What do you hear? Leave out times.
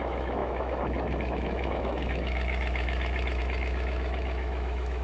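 1956 Cadillac Sedan DeVille's 365 V8 idling steadily, heard close to the bumper exhaust outlets, running well now on its rebuilt fuel pump.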